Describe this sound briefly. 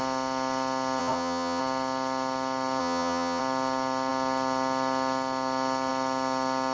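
Heat gun blowing steadily while a Champion portable gas generator drones along powering it, shrinking heat-shrink tubing over wire splices.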